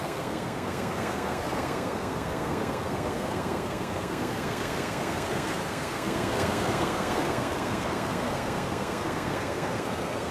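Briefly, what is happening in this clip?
Gentle waves washing onto a sandy shore.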